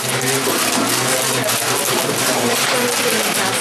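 A 4x4 twisty-puzzle cube being turned rapidly by hand in a speedsolve, its layers clicking and clacking in quick irregular runs. Voices talk in the background.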